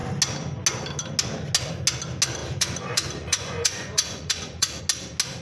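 Hammer blows on a steel bar driving out a Mitsubishi L300's rear leaf-spring shackle: sharp metal strikes at about three a second, stopping shortly before the end as the shackle comes free.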